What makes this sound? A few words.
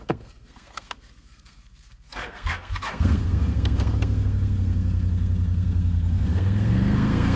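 ATV engine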